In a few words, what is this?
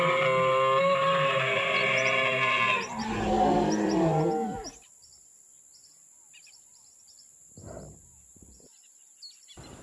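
dinosaur roar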